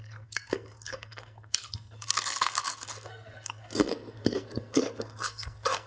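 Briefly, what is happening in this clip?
Close-miked mukbang eating: loud crunching bites and wet chewing of breaded fried food and raw jalapeño, in irregular crackly strokes over a steady low hum.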